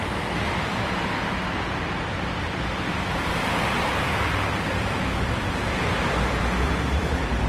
Wollankstraße, Soldiner Kiez, Wedding, Berlin, Deutschland - Wollankstraße 96, Berlin - Street traffic, in front of a bread shop
Wollankstraße 96, Berlin - Street traffic, in front of a bread shop. Wollankstraße is a street with heavy traffic.
[I used Hi-MD-recorder Sony MZ-NH900 with external microphone Beyerdynamic MCE 82]
Wollankstraße 96, Berlin - Straßenverkehr, vor einem Backshop. Die Wollankstraße ist eine stark befahrene Straße.
[Aufgenommen mit Hi-MD-recorder Sony MZ-NH900 und externem Mikrophon Beyerdynamic MCE 82]
14 October 2012, 15:44